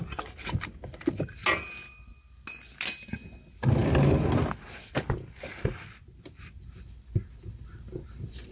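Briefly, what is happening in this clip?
Scattered metallic clinks and knocks of an oil filter cap wrench being fitted and worked on a Toyota RAV4's oil filter housing cap.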